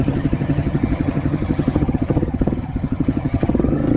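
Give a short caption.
2015 Honda CRF250L dirt bike's single-cylinder four-stroke engine, fitted with an FMF Powercore 4 slip-on exhaust, running steadily under throttle on a rough trail.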